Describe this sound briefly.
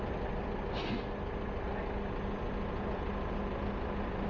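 A large engine running steadily at idle.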